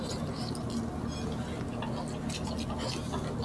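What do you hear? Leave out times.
Close-up eating sounds of people eating sisig and rice with their hands: chewing, small wet clicks of lips and mouths, and fingers working through the food, over a faint steady hum.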